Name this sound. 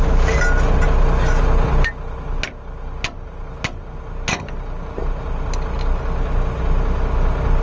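engine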